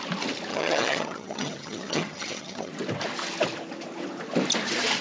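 Water slapping and lapping irregularly against a fishing boat's hull, with a few light knocks and some wind on the microphone.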